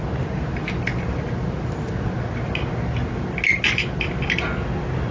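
Small metallic clicks and taps of a small screwdriver and camera parts as the rangefinder mounting screws are driven into a metal camera body, with a short cluster of louder clicks about three and a half seconds in. A steady low hum runs underneath.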